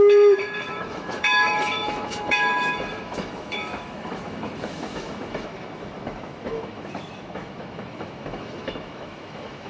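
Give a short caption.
Steam whistle of the replica 4-4-0 steam locomotive York blowing three long, steady blasts, with the locomotive's bell ringing at an even beat through and between them. After the last blast.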